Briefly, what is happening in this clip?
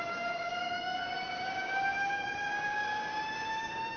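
A single siren-like tone rising slowly and steadily in pitch, climbing about an octave, with a hiss beneath it.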